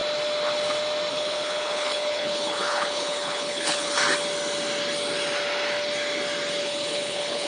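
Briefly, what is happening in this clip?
Shop-vac running steadily with a constant whine, sucking sand from between dahlia tubers in a storage box.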